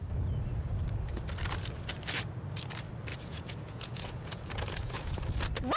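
Wind rumbling on the microphone, with a sheet of paper rustling and crackling in the hands from about a second in.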